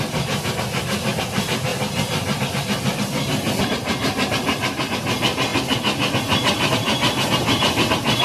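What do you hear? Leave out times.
Remote-control toy train running on plastic track, a fast steady rattle of motor and wheels that grows steadily louder as it approaches.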